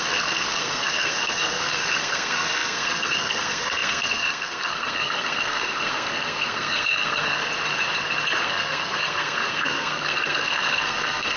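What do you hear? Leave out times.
Bottling-line machinery running steadily, with a constant high whine and frequent small ticks and clinks.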